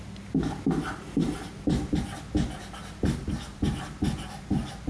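Dry-erase marker writing on a whiteboard: a faint string of short, separate marker strokes, roughly two or three a second.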